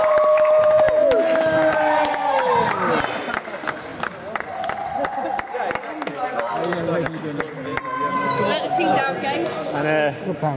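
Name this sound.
cheering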